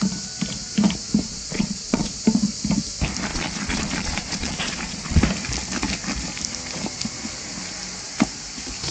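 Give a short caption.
Kitchen food-prep sounds.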